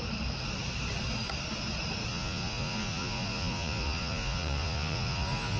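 Steady high-pitched insect chorus with a low rumble beneath, and a single sharp click about a second in.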